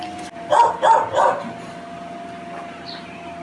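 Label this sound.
dog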